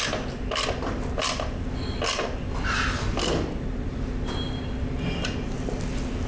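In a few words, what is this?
ratchet wrench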